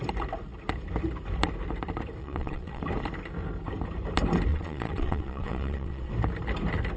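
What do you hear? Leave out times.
Gusty wind buffeting the camera's microphone in an uneven low rumble, with choppy water splashing against the boat's hull.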